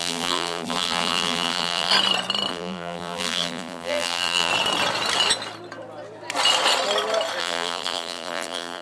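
Glass bottles and street litter clinking and clattering as they are swept up, over a truck engine idling steadily. The sound cuts off suddenly just before the end.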